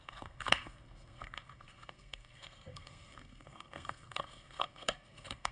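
Cardboard accessory box and packaged charging cable being handled: light crinkling with scattered clicks and taps, the sharpest about half a second in.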